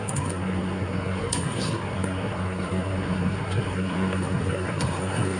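Close-up wet chewing and squishing of bakso meatballs and spinach in broth, with a few faint clicks about one and a half seconds in, over a steady low hum.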